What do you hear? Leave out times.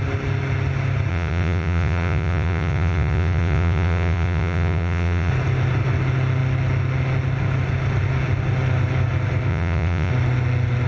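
Motorcycle engine running at a steady cruising speed, its pitch easing up and down a little through the bends, under a constant rush of wind and road noise.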